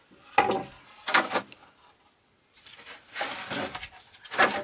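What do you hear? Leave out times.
Irregular knocks, scrapes and rustles from hands-on handling of objects, coming in short clusters with brief quiet gaps.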